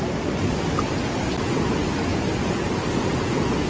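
Fast-flowing mountain river rushing over rocks in rapids: a steady, even rush of turbulent water.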